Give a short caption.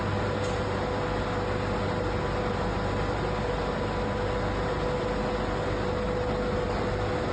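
Hook-type shot blasting machine running with a steady loud drone and a constant hum.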